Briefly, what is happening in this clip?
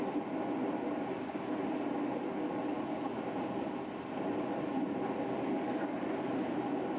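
Steady road and engine noise of a car cruising at highway speed, heard from inside the cabin as a constant drone with tyre rumble.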